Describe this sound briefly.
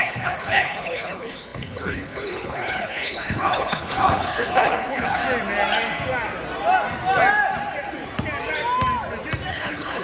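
Live high school basketball play in a school gymnasium: the ball being dribbled on the hardwood floor and sneakers squeaking.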